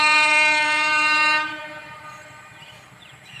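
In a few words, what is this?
train horn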